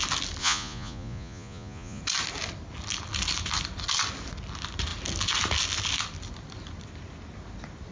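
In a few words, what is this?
kitten play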